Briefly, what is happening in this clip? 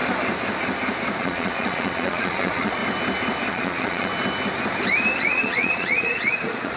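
Polystar RH wicketer bag-making machine running with a steady, rapid mechanical clatter and a hiss.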